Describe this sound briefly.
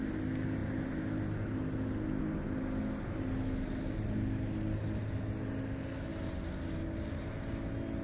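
Road traffic on a rain-wet avenue: a steady engine hum.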